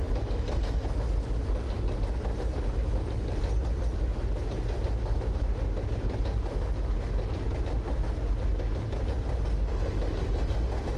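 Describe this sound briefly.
Coal train on the Cumberland Mine Railroad rolling past, a loud, steady low rumble of wheels on rail.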